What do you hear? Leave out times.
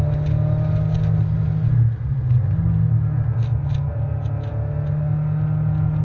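Honda Civic's four-cylinder engine heard from inside the cabin while lapping a race track.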